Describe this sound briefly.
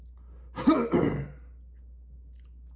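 A person eating instant ramyeon noodles with chopsticks.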